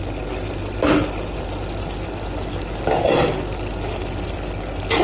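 Prawn masala simmering with a steady soft bubbling hiss in an uncovered pot. A few short knocks of a utensil or lid against the pot come about a second in, at about three seconds in (the loudest) and near the end.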